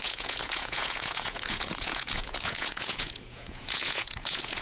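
Thin clear plastic sample packaging crinkling and crackling as it is pried open by hand, pausing briefly about three and a half seconds in before the crackling resumes.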